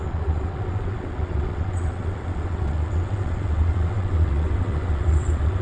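Caledonian Sleeper train hauled by diesel locomotives approaching: a low, steady rumble that slowly grows louder as it nears.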